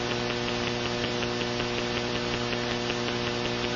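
Steady electrical mains hum with its evenly spaced overtones, the background noise of an old lecture recording, with faint regular ticks about four a second.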